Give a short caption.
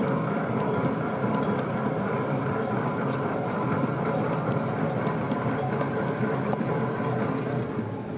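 Electric stand mixer running, its motor and gearing droning steadily as the dough hook kneads bread dough in a stainless steel bowl.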